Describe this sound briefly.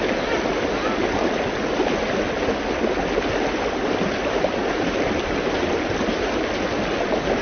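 Steady rushing of flowing water, an even noise that does not change.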